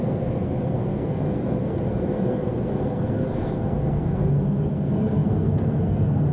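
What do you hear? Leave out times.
City bus engine and drivetrain heard from inside the cabin as the bus pulls away from a stop and gathers speed.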